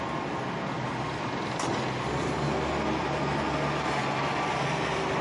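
City street traffic noise, with a single sharp knock about one and a half seconds in. Just after it, a nearby vehicle's engine comes in close, running with a low, steady hum.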